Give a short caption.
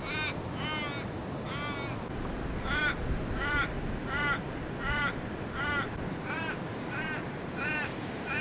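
A bird calling over and over.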